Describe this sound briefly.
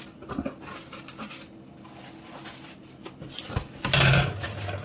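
Unpacking a Hamilton Beach food processor: a cardboard box handled and its tape slit with a knife, and plastic-wrapped bowl and parts rustling as they are lifted out and set down on a table. Irregular sharp knocks and clatters throughout.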